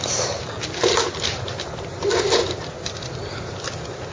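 Plastic parts of a Transformers Voyager Megatron action figure clicking and rustling as it is handled, with a few soft knocks while a piece is pushed into place.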